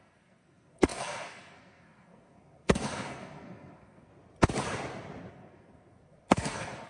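Five .357 Magnum shots from a Smith & Wesson Model 27 revolver with an 8 3/8-inch barrel, fired double action at an even pace about two seconds apart. Each shot is followed by an echo that dies away over about a second.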